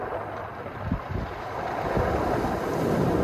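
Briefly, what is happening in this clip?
Mediterranean waves washing in and drawing back over a pebble beach.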